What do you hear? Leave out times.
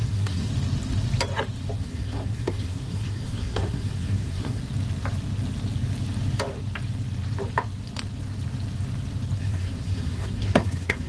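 Hot oil sizzling steadily around a pot of dough balls deep-frying, with scattered sharp clicks and taps, some briefly ringing, as a ladle turns the balls and knocks against the pot.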